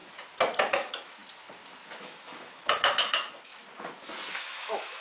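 Metal utensil clinking against a frying pan in two short bursts of clatter as the sausages are handled, then the sausages sizzling steadily from about four seconds in.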